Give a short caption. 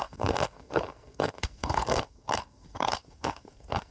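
Dry chalk being bitten and chewed.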